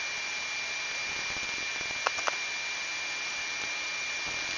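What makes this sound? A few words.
handling noise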